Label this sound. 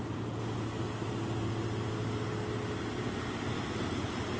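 truck engine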